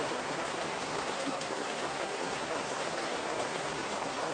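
Steady rain: an even, dense hiss with scattered single drop ticks.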